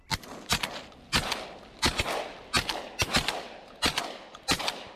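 Repeated shotgun fire: about a dozen sharp blasts in five seconds, several in quick pairs, with each shot ringing out briefly.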